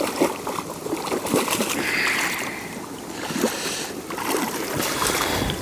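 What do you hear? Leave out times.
Irregular splashing and sloshing of water from a hooked fish thrashing at the surface close to the bank as it is played in on a fly rod and brought to the net, in uneven bursts with a few sharper splashes.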